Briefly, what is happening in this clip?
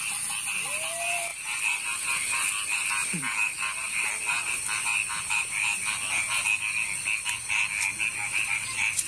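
A chorus of frogs croaking with fast, repeated pulsing calls over a steady high-pitched drone, with a few lower arching calls now and then.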